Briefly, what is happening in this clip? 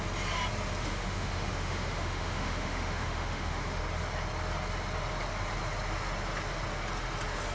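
Heavy diesel dump truck engines running steadily while tipping loads of dirt, with about five short, sharp air-brake hisses spread through.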